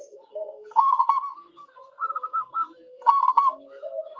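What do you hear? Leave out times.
Zebra dove (perkutut) cooing.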